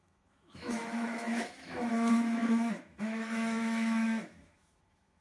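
A man blowing his nose hard into a paper tissue: three long blows, each a second or so, with a steady, buzzing pitch.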